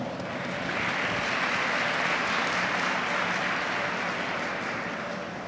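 Audience applauding, swelling about half a second in and slowly fading toward the end.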